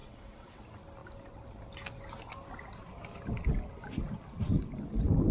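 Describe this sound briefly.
Gusts of wind buffeting the microphone, coming in several irregular low rumbling surges.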